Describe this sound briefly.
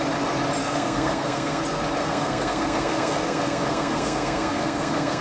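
Steady drone of heavy machinery running: a constant hum of several steady tones over a rushing noise, with no change in level.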